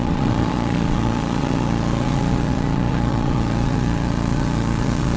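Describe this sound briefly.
Pressure washer at work: a small engine runs with a steady drone while water sprays from the wand with a hiss against a semi truck.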